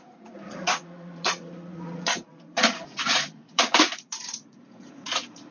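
Sharp metallic clinks and knocks of hand tools, sockets and bolts against metal, coming irregularly about once or twice a second while a gearbox is being bolted to an engine block.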